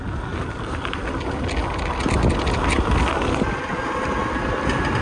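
Wind buffeting the microphone over the low rumble of an electric trekking bike rolling along a paved path.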